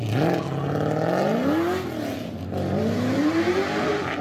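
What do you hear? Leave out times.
A Nissan Silvia S14's swapped-in 6.2-litre LS3 V8 is blipped hard and repeatedly while standing still, each rev rising and dropping back. Later the engine runs on track, its pitch rising and falling over and over as the throttle is worked through a drift.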